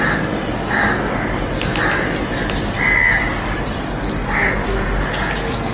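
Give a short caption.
Crows cawing.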